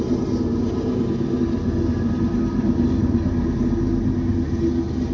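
BNSF freight train's diesel locomotives running as the train passes: a steady engine drone over a low rumble.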